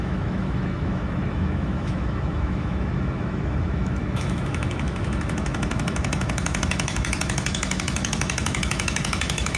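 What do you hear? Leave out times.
Pulsed laser welding machine firing on aluminium plate.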